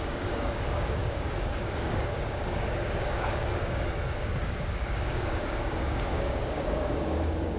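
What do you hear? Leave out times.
City traffic and wind rumble heard from a moving bicycle, with vehicles running alongside.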